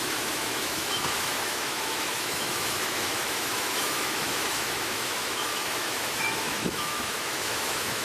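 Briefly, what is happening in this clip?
Torrential wind-driven rain pouring down in a severe thunderstorm, a steady heavy hiss of downpour. Wind chimes ring faintly now and then.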